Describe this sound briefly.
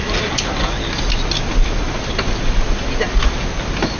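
A few light, sharp metallic clicks of guns being handled at a loading table, scattered and irregular.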